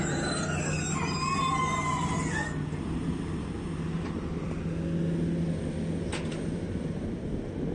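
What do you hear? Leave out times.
Komatsu PC200 amphibious excavator climbing onto a lowboy trailer's ramps.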